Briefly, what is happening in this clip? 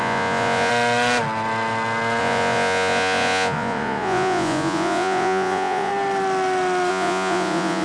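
Honda CBR600RR inline-four engine at racing revs, heard from on board the bike. Its high note climbs and falls through the corners and steps sharply in pitch at several gear changes, over rushing wind noise.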